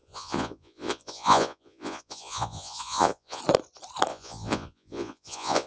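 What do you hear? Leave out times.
A person chewing and crunching a crunchy beige food right up against a clip-on microphone.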